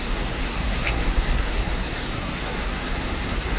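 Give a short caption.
Wind rumbling on the microphone, a steady buffeting noise, with a few sharp clicks and knocks scattered through it.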